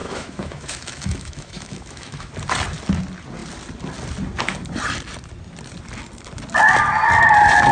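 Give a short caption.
Maltese puppies yipping and squealing.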